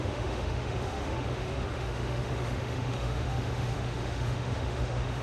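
Steady supermarket ambience: a constant low hum with a busy wash of indistinct background noise and faint distant voices.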